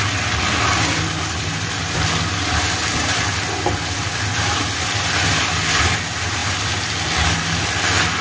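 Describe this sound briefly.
Beef and bitter melon sizzling in a nonstick frying pan as they are stirred and tossed with a plastic spatula.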